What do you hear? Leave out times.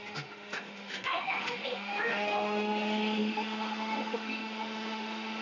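Breville Fountain Duo centrifugal juicer motor running with a steady hum while produce is pushed down the feed chute.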